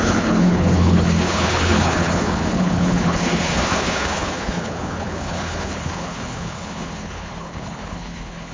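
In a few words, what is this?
diesel train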